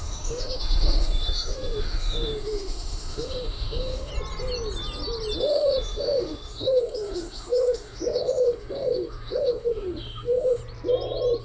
My Home Place, Rifle Range Road + Avon Rd, Kidderminster, Worcestershire, UK - Worcestershire Morning
Recorded in my back garden in Malvern but dedicated to this spot. This was outside the prefab I lived in as a child and where I played in the road with my pals. 70 years ago and hardly any cars meant ball games could be enjoyed and siting on the kerb with feet in the gutter was a pleasure. Once I rode down Rifle Range Road on my bike turned right into Avon Road hit the kerb and sailed clean across the footpath into our garden fence which bounced me safely to a stop.